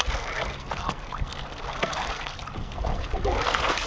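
Water splashing beside a boat as a small musky is released by hand and kicks off from the surface, the splashing heaviest near the end.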